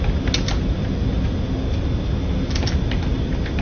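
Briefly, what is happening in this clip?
Computer keyboard being typed on: irregular key clicks with a few quick runs of keystrokes, as a password is entered, over a steady low hum.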